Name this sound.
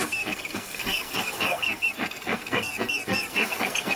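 bird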